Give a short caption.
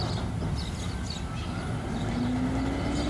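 Amrep automated side-loader recycling truck working nearby over a low engine rumble.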